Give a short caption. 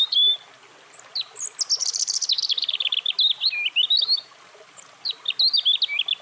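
European robin singing.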